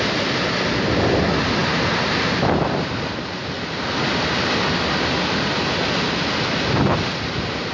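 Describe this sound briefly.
Cyclone-force wind gusting through trees and palms, with heavy wind buffeting on the microphone.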